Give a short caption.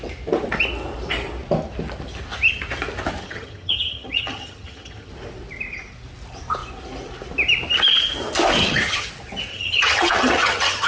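Ducklings peeping in scattered short, high chirps.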